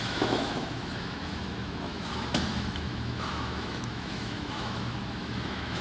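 Two grapplers scrambling on foam gym mats: bodies and limbs shifting, with a few dull knocks against the mat, the sharpest about two and a half seconds in, over a steady low room hum.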